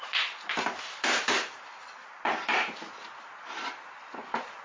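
A small plywood block and hand tools being handled and set down on a benchtop: an irregular series of sharp wooden knocks and clatters, the loudest around one and two seconds in.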